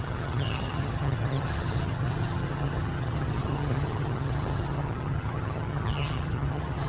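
Outdoor ambience: insects buzzing in repeated short pulses over a steady low hum, with a couple of brief high chirps.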